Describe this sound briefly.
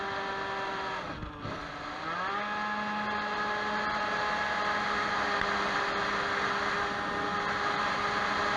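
Tuned two-stroke scooter engine (Stage6 Racing 23hp High End kit on a Baotian Falcon 50R) pulling at full throttle.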